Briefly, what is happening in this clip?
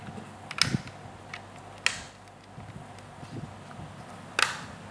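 Plastic dot-matrix printer ribbon cartridge being handled: about half a dozen sharp plastic clicks and taps over a steady background noise.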